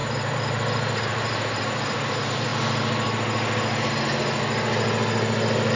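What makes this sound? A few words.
diesel locomotive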